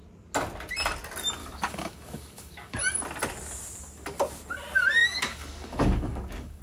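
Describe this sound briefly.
A front door and its glass storm door being opened: a run of clicks and knocks with a few short high squeaks.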